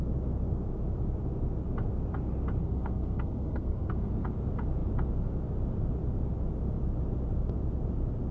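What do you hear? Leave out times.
Steady low rumble of a Mercedes-Benz Actros 1848 truck cruising at motorway speed, heard inside the cab: engine and road noise.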